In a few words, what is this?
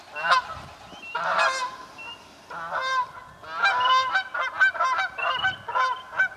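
goose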